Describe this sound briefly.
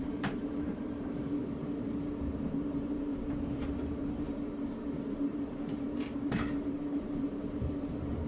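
Blower fan of a homemade extra-oral HEPA suction unit running steadily, pulling air through a flexible hose and hood: an even rushing noise with a steady hum. A few brief clicks from the hose and hood being handled.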